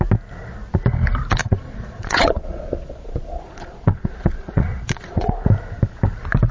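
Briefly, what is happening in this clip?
Water sloshing and gurgling, with many irregular sharp clicks and knocks.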